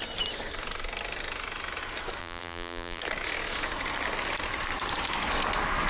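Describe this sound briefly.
Mountain bike rolling over rough ground, with scattered clicks and rattles.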